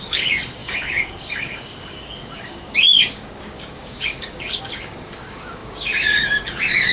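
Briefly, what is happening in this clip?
Cockatiel chirping and chattering: a brief call.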